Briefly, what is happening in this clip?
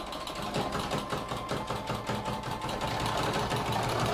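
Door lever handle jiggling very fast, a continuous rapid metallic rattle of the handle and latch.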